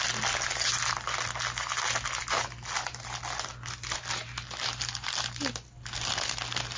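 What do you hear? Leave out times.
Shiny plastic snack wrapper crinkling and tearing as it is opened and peeled back. The rustling runs almost continuously.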